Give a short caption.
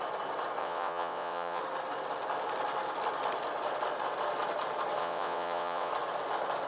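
Vertical milling machine running.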